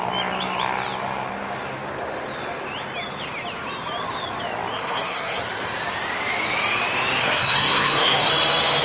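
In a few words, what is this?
drone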